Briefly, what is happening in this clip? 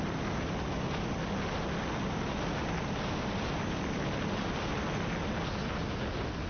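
High-performance powerboat running fast on open water: a loud, steady rush of engine noise mixed with wind over the microphone.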